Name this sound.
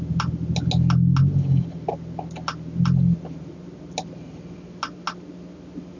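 computer mouse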